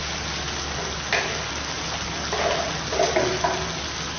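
Green chillies frying in a spiced curd masala in a kadai: a low, steady sizzle with a few small crackles around the middle.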